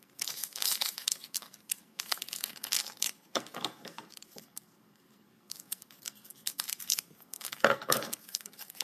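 Trading-card pack wrappers crinkling and rustling in irregular bursts as a pack is handled and opened.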